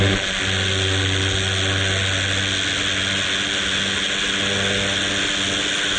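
Pressure washer lance blasting a high-pressure jet of water onto the edges of paving slabs, a loud, steady hiss with a low hum underneath.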